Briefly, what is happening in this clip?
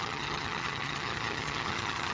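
Powertrac 439 Plus diesel tractor working a rotavator through a flooded field, its engine running steadily and growing louder as it draws near.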